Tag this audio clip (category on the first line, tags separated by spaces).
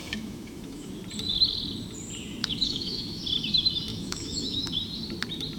Soundscapes > Nature
alice-holt-forest raspberry-pi natural-soundscape modified-soundscape data-to-sound Dendrophone phenological-recording nature field-recording sound-installation soundscape weather-data artistic-intervention